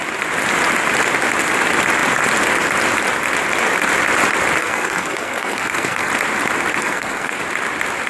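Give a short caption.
Audience applauding steadily, with many single claps standing out sharply.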